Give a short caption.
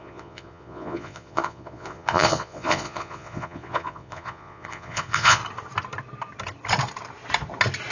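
Scattered plastic clicks and knocks of a toy front-loader garbage truck and toy dumpster being handled and rolled on a wooden floor, over a low steady hum.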